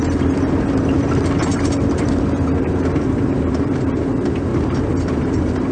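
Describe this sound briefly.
Car engine and road noise heard from inside a moving vehicle: a steady low drone that grows a little louder.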